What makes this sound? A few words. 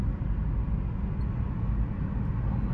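car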